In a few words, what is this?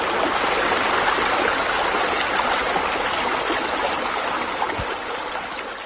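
water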